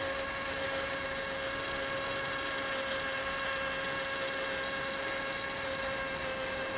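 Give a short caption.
Onboard sound of a HobbyKing Bixler 1.1 foam RC plane in flight.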